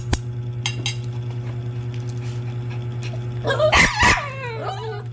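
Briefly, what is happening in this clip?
Dog barking and yipping.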